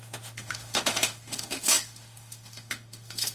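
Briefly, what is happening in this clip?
Clicks and metallic clatter of a TV main board, its sheet-metal bracket and speaker cables being handled and pulled off the back of an LCD TV.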